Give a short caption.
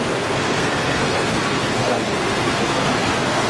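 Waterfall cascading over rock into a pool: a steady, even rush of falling water.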